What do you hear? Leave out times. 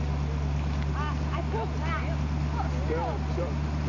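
A vehicle engine running steadily at a low, even speed.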